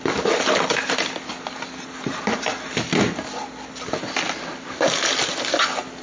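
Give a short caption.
Small packaged miniatures being lifted out and set down: plastic bags and card packaging crinkling, with a few light knocks, in three short spells with pauses between.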